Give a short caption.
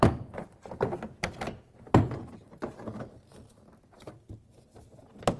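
Plastic retaining clips of a Chevrolet Silverado door trim panel popping free as the panel is pried off the door with a plastic trim tool.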